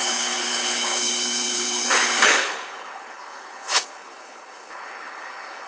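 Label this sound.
car lift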